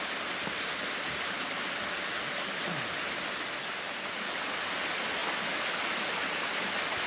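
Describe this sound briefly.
Waterfall rushing steadily, an even hiss of falling water.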